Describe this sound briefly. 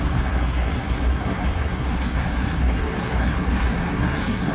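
Steady engine hum and road noise inside the cab of a moving truck.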